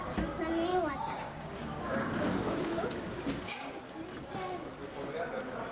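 Indistinct speech of people talking nearby, with no clear words.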